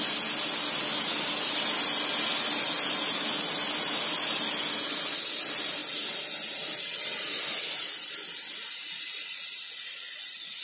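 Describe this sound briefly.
Oxy-fuel gas torch flame hissing steadily as it heats a bent steel drive shaft for straightening, with a faint low steady hum underneath.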